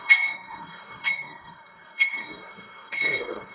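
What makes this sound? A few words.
crossing bell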